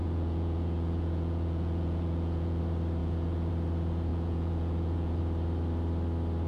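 Cessna 172S's four-cylinder Lycoming IO-360 engine and propeller droning steadily in flight, heard from inside the cockpit, with a deep hum and a stack of steady overtones.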